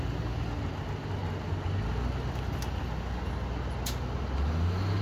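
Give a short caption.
An engine running steadily in the background with a low rumble.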